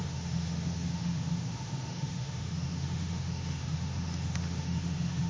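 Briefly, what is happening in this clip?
Kubota DC70 combine harvester's diesel engine running steadily, a low even drone.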